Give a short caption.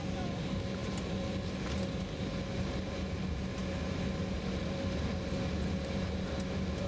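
Steady cabin noise of a regional jet taxiing after landing: engines at idle and cabin air making a constant hum with a few steady tones.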